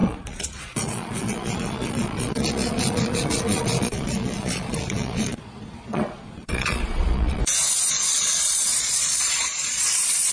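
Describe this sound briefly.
Close-up food-handling sounds.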